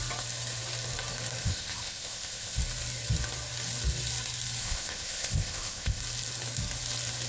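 Diced onion, carrot and garlic sizzling steadily in butter and olive oil in a nonstick pot, stirred with a spatula that scrapes and taps against the pan now and then.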